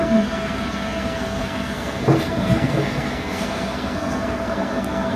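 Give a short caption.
Jewelry laser welding machine running with a steady hum.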